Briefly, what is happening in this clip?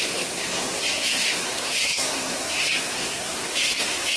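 Fine-toothed plastic comb scraping across a dandruff-flaked scalp in short, irregular strokes, each a brief dry scratch, coming in quick clusters.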